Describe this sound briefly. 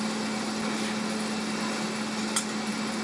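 Electric air blower feeding a pit furnace, running with a steady hum and rush of air.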